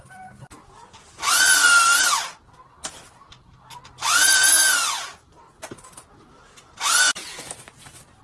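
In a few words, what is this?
power drill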